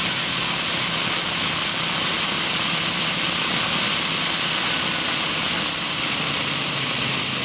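Small model gas-turbine engine of a quarter-scale radio-controlled UH-1C Huey helicopter whining with a steady high hiss while the helicopter sits on the ground with its rotors turning. About four and a half seconds in, the high whine starts to fall in pitch as the turbine slows.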